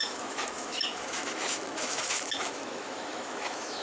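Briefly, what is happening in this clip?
Plastic bag and cling film crinkling and rustling as they are handled.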